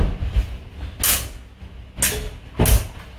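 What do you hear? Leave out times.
Short rapier and spadroon blades clacking together in sparring: about five sharp, brief blade contacts spread through the exchange, with low thuds of footwork on the floor mats.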